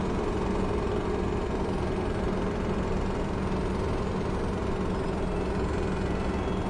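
City bus engine running at a steady, unchanging pitch, heard from inside the passenger compartment.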